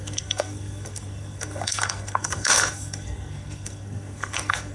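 Light clicks and crinkles of thin plastic packaging from a Kinder Joy egg being handled, with a sharper crackle about two and a half seconds in.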